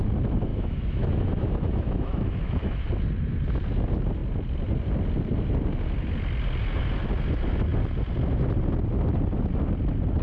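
Loud, steady wind rumbling and buffeting on the microphone.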